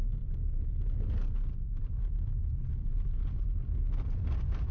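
Car driving on a dirt road, heard from inside the cabin: a loud, steady low rumble of tyres and road noise with a few bumps.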